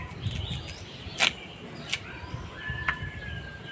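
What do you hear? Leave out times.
Birds chirping and calling, many short whistled calls and chirps. A few sharp clicks come from a boti blade cutting giant taro (man kochu) into cubes.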